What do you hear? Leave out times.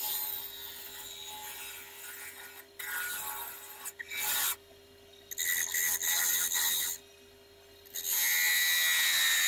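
A half-inch bowl gouge cutting into spinning ash on a wood lathe: a hissing, scraping cut in passes broken by short pauses, over the lathe's steady motor hum.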